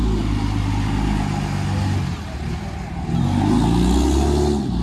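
Dodge Ram pickup truck's engine revving hard as it pulls away, easing off a little over two seconds in, then climbing in pitch as it pulls again before fading at the end.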